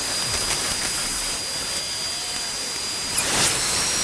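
Vacuum cleaner running with a steady hiss of suction and a thin high whine, its hose and wand sucking up loose rivet pieces inside a metal locker. A brief knock near the end.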